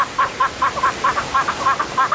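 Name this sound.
animal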